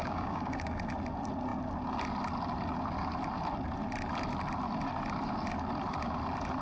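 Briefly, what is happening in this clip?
Steady rushing wind and motion noise on the microphone of a camera carried by a runner.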